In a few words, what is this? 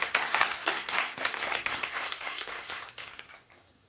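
applause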